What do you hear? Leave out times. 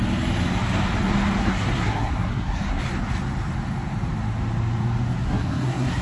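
Dodge Charger 392's 6.4-litre Hemi V8 and road noise droning steadily inside the cabin while cruising.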